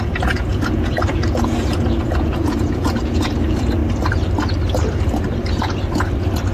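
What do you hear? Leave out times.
A dog lapping and chewing a liquid meal of seaweed soup mixed with milk from a plastic bowl, a run of irregular wet clicks and slurps.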